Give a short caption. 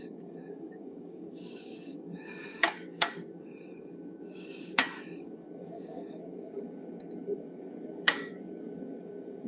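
Hammer striking a bob punch driven into hot steel to open eye sockets: about a dozen sharp metallic blows, irregularly spaced, some in quick runs of two or three, over a steady low hum.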